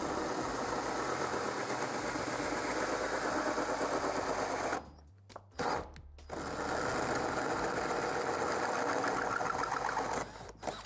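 Power drill running a 2-inch hole saw through a motorcycle race fairing, a dense rapid rattle as the saw cuts. It stops about five seconds in, with a brief blip, then cuts again for several more seconds before stopping near the end.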